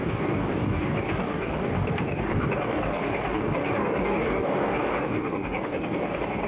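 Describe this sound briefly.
Steady rumbling noise of a motor lifeboat under way at sea, engine and sea noise blended together.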